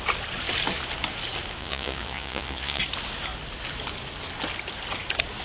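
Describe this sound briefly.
Small rowing boat moving through calm water under Venetian-style oar strokes (voga veneta): a quiet steady wash of water along the hull, with small irregular splashes, drips and ticks from the oar and lapping water.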